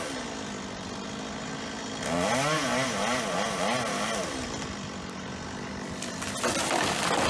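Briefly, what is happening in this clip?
Chainsaw revving up and down in repeated pulls as it cuts through hard, dead oak limbs.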